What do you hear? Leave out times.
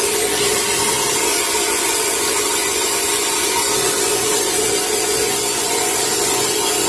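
Homemade vapor blaster running continuously: compressed air driving a water-and-abrasive slurry from the nozzle against a metal part, a steady hiss with a hum underneath.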